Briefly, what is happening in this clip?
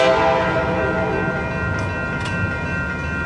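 A departing Coaster commuter train's diesel drone and the clatter of its bi-level cars' wheels on the rails. After a cut.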